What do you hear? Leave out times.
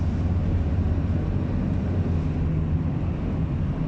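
Steady low engine drone and road rumble heard from inside the cabin of a moving bus.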